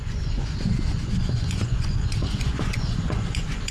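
Kitchen sounds: a few light clicks and clinks of utensils and dishes over a low steady rumble, with the clicks coming more often in the second half.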